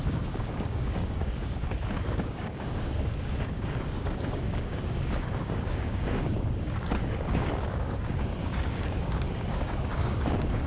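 Wind buffeting the microphone of a moving rider's camera, a steady rumble with irregular gusty flutter.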